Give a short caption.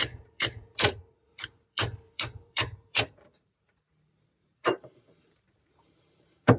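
Hammer tapping a chisel to drive a steel alignment pin out of a Ford M5OD transmission's shifter housing.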